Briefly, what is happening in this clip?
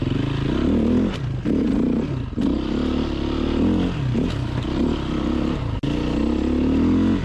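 Beta RR 450 enduro bike's four-stroke single-cylinder engine being ridden along a forest trail, the throttle opening and closing over and over with short dips between.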